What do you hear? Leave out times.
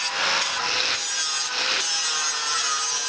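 Angle grinder with a flap disc grinding the paint off thin 18–20 gauge steel sheet metal on a radiator core support, preparing it for welding. The grinder's motor holds a steady whine under a harsh grinding rasp that swells and eases in repeated short strokes as the disc is worked across the metal.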